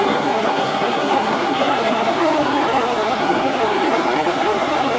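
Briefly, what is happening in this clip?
Steady machinery hum with a constant mid-pitched whine and no press strokes.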